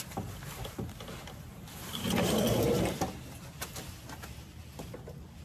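Oil filter on a 4.7L 2UZ-FE V8 being turned off by a gloved hand after being broken loose: light clicks and rubbing, with a louder muffled swell lasting about a second, about two and a half seconds in.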